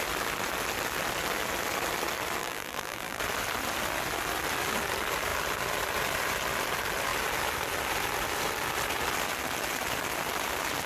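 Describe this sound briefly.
Steady rain falling on a garden, countless drops hitting leaves, grass and ground in an even hiss of fine ticks.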